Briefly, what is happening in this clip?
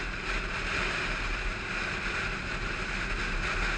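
Motorcycle engine running steadily at highway cruising speed, mixed with wind rushing over the microphone.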